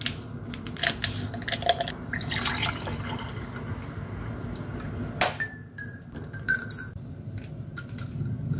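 Sparkling water poured from a plastic bottle into a glass of pink lemonade, after a few light taps and before a sharp glass clink about five and a half seconds in, with faint ringing as the glass is handled.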